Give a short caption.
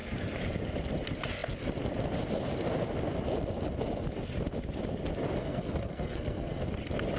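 Wind buffeting the microphone of a helmet-mounted camera on a mountain bike riding down a dirt trail: a steady, loud low rush mixed with tyre noise on the dirt. Occasional small clicks and knocks come from the bike.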